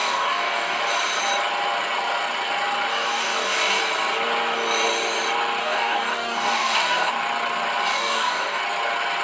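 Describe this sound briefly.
Electric wood lathe running with a hand-held turning chisel cutting into a spinning teak blank: a steady scraping hiss of shaving over the motor's hum.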